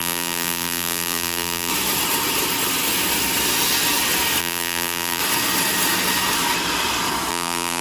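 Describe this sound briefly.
Sawmill band saw running steadily as it cuts lengthwise through a teak log.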